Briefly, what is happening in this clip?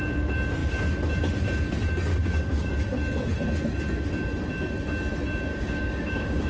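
Freight train rolling past at close range, a steady rumble of wheels on rail as the cars go by.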